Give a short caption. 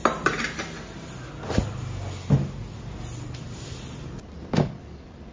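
Kitchenware clattering as it is handled: metal measuring cups, plastic bowls and a stainless steel mixing bowl knocking and clinking together, in many short, irregular clanks.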